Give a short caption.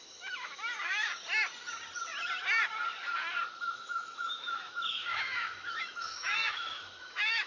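Many birds calling together: quick, overlapping chirps and short calls that bend up and down in pitch, over a steady high-pitched tone that runs underneath most of the time.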